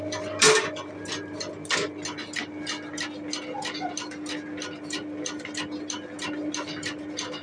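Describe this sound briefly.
Belt-driven chaff cutter running empty on its rewound electric motor.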